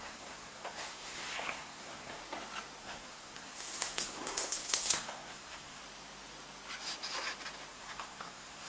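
Paper pages of a hardcover book rustling under a hand, then a louder flurry of page and cover handling with a soft thump about four and a half seconds in as the book is closed, followed by a few lighter rustles.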